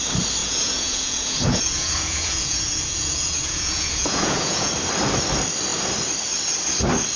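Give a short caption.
Steady hiss with a thin high whine, broken by a few sharp knocks.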